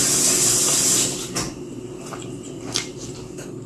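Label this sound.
running water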